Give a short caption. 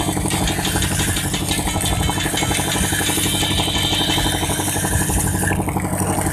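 The boat's lamp generator engine running steadily with an even hum.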